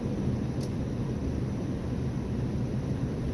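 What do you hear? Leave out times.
Steady low rumble of cabin noise inside an Airbus A380's upper deck.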